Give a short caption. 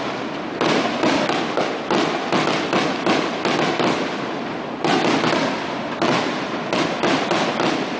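Aerial fireworks display.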